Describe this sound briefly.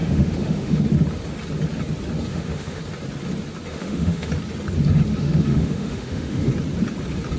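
Steady rain falling in a thunderstorm.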